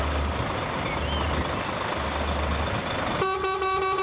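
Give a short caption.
Heavy truck diesel engines running as tractor units pull away.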